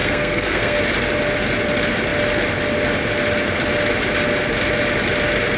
Gyé-sur-Seine, France - Vineyard
If you think vineyard is pastoral, it's only on the photos. This is the real soundscape of this kind of landscape : enormous air-conditioning systems and big noise everywhere. Here, it's a walk near a shed.
1 August